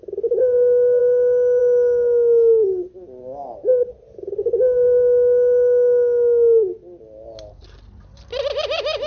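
Puter pelung (domestic ringneck dove) cooing: two long, drawn-out calls, each held on one pitch for about two seconds and dropping at the end, with short wavering notes between them. Near the end comes a quick, rattling run of notes. It is a female calling for a male.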